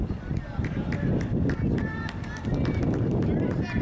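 Outdoor sideline ambience at a youth soccer game: a steady low rumble of wind on the microphone, faint distant voices calling, and a scatter of sharp clicks.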